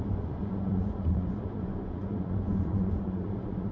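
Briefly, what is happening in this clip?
Car driving at a steady speed, heard from inside the cabin.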